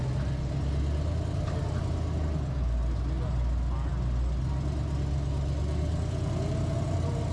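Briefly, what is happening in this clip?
Monster truck's engine running as the ride truck drives.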